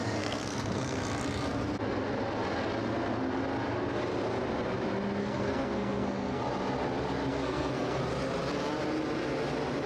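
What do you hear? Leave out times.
A pack of compact dirt-track race cars at racing speed, their engines running hard in a loud, continuous din. The pitch of the engines rises and falls as the cars accelerate and lift through the turns.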